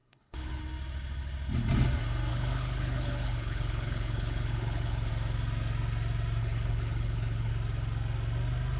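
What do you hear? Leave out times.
AGT CRT23 mini skid steer's engine running steadily as the tracked machine drives, its pitch shifting a little with the throttle.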